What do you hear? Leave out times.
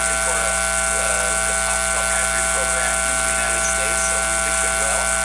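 A steady electrical buzz made of several held tones runs throughout, louder than a man's faint, muffled voice talking beneath it. The buzz swamps the speech so that the words are hard to make out.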